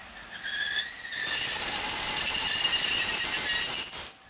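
Shrill metal-on-metal squeal from the wheels of a passing freight train of tank wagons, several high tones sounding at once. It builds about half a second in, is loud from about one and a half seconds in, and cuts off abruptly near the end.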